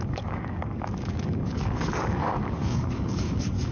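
Small gravel and sand scrapes and crunches, loudest about two seconds in, as a penny is recovered from a shallow hole in pea gravel. A handheld pinpointer's steady high beep cuts off just as it starts.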